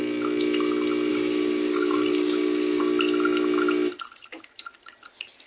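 Oster Prima Latte espresso machine's pump running with a steady hum while liquid trickles and drips into the mug, then cutting off sharply about four seconds in. The machine is working again after its burnt control board was repaired.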